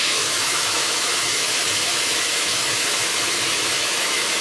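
Lamb shank sizzling in hot oil in a frying pan, a loud, steady, dense hiss right after it goes into the oil.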